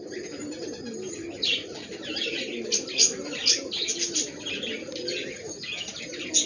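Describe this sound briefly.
A flock of domestic pigeons cooing continuously, with frequent brief wing flaps.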